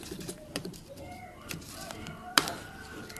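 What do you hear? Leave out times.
Metal spoon stirring a thick, foamy shampoo slime mixture in a thin plastic cup: irregular clicks and taps of the spoon against the cup, with small scraping sounds.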